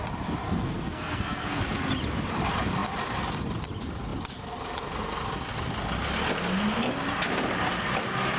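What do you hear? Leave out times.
Road traffic noise: the engine and tyre rumble of cars and small trucks on the move.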